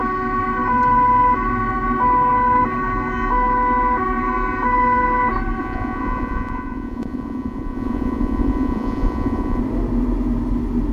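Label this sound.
siren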